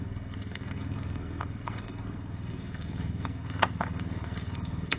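Footsteps and movement through wet mud and shallow water among mangrove roots: a few sharp clicks and knocks, the loudest two in the second half, over a steady low hum.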